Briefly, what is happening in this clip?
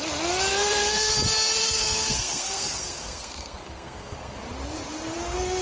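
Kyosho Blizzard 1/12 RC snow tractor's small two-stroke nitro engine revving as it drives.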